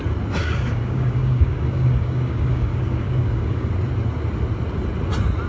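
Cabin noise inside a Boeing 747-400 taxiing after landing: a steady low rumble with a low hum that drops away about two-thirds of the way through. Two short rattles, one near the start and one near the end.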